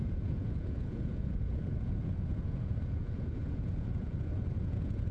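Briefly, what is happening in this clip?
Harley-Davidson Shovelhead air-cooled V-twin running steadily as the motorcycle is ridden at an even road speed, with no revving or gear changes.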